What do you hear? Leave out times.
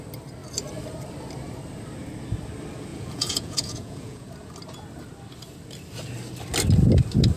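Small metallic clinks and jangles of drum brake shoes, return springs and hold-down hardware being handled and fitted by hand.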